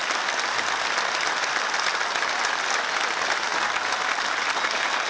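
A large audience applauding steadily, with many hands clapping at once.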